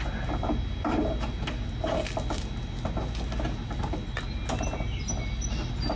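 Plastic rear bumper cover of a BMW X4 being pulled off by hand at the wheel arch: a run of small clicks and creaks from the cover and its retaining clips, with one sharp snap about half a second in as a clip pops loose.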